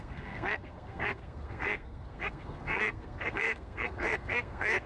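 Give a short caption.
Ducklings peeping.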